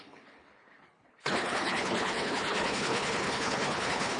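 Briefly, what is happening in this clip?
M240 belt-fed 7.62 mm machine gun fired from inside a room.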